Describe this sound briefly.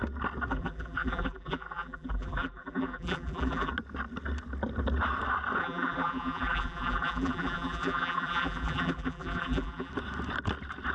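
Mountain bike ridden over a rough forest trail, heard from a camera on the bike or rider: steady wind rumble on the microphone, with frequent knocks and rattles as the bike jolts over bumps.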